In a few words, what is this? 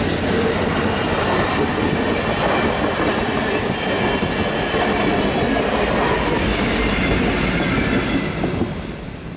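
train horn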